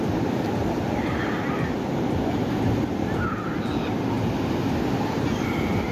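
Rough ocean surf breaking on a sandy beach and around offshore rocks: a loud, steady rushing of waves.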